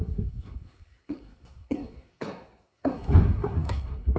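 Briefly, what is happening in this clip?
Interior doors being opened and let shut: irregular clicks of handles and latches and knocks of the doors.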